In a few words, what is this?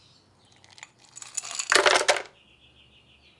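ice cubes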